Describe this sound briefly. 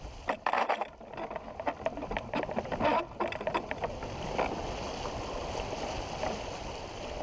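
Wind buffeting the microphone of a camera on a moving sailboat, gusty and uneven with a few brief lulls. Water rushes along the hull, and indistinct crew voices and scattered knocks and clicks come from the deck.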